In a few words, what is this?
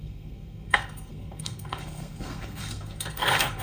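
metal parts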